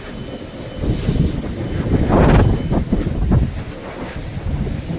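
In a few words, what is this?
pressure washer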